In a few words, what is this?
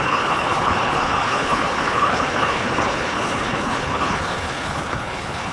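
camping stove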